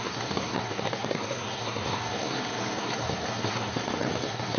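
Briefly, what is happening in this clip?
Heavy rain falling steadily.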